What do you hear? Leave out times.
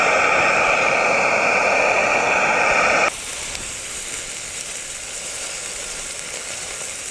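Dumplings sizzling and steaming in a small cast-iron pan on a gas canister stove just after water was added, a loud steady sizzle mixed with the burner's hiss.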